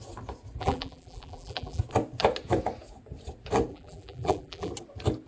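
Screwdriver turning safety Torx screws out of a Type 2 charging connector's plastic contact insert: a run of short, irregular clicks and scrapes.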